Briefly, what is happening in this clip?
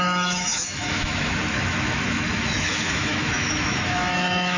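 Five-axis CNC wood router running over a steady rushing noise, with a loud droning hum of the cutter working solid wood coming in five stretches.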